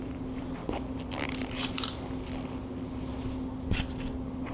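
Vinyl plank flooring being cut and worked loose by hand: crunching and scraping with a few sharp clicks, and a louder knock about four seconds in, over a steady low hum.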